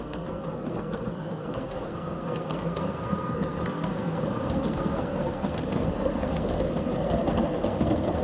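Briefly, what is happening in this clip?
G-scale model train, an NS 1844 electric locomotive hauling sixteen freight wagons, running on brass track: a steady motor-and-wheel hum and rumble with light clicks from the rails.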